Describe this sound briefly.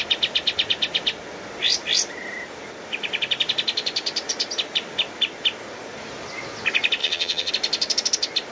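Olive-winged bulbul (kapas tembak) singing in bursts.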